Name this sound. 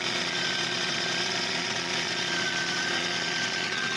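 hammer drill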